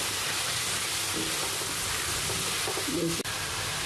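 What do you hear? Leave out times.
Goose liver and gizzard with chopped chillies sizzling in oil in a stainless-steel wok while a spatula stirs them.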